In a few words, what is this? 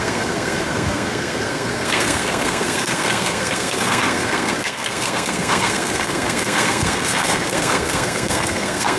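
plastic mesh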